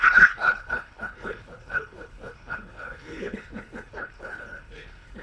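A man laughing hard in a fast run of ha-ha bursts, loudest about half a second in, then trailing off and stopping near the end.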